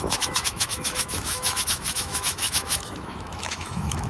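Handling noise on a phone whose lens is covered: a fast, even run of scratchy rubs across the microphone, about ten a second. It eases into a softer rustle after about three seconds.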